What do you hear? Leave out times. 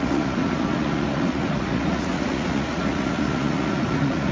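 Steady drone of a textile tearing line's air filtration plant running, its fans and fibre separator moving dust- and fibre-laden air, with a faint steady high whine on top.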